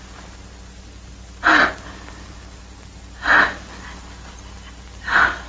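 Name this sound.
breathing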